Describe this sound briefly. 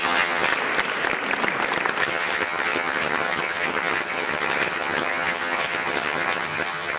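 Audience applauding: many hands clapping, steady.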